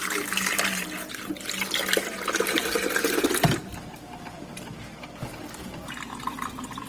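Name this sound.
running water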